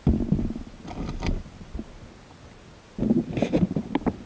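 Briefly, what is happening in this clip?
Handling noise from an RC boat with a mini camera strapped to its hull.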